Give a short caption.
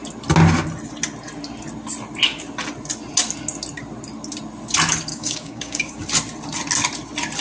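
Wet handling of a whole fish being cleaned over a basin of water: dripping and splashing with many short clicks and scrapes.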